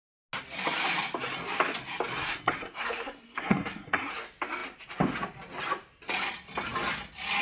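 Metal hand tools scraping over wet concrete and mortar in short, irregular strokes, about two a second.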